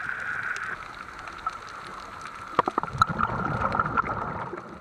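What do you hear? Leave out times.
A scuba diver breathing through a regulator underwater.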